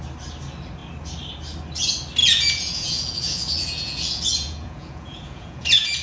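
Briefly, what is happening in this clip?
Cockatiels squawking.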